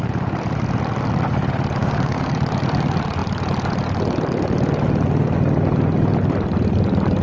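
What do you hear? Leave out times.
Harley-Davidson Sportster V-twin motorcycle engines running steadily under way, loud and close from the rider's own bike.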